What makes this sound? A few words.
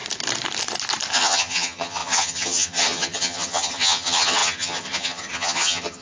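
foil wrapper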